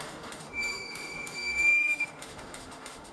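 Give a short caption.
Railroad cars rolling past.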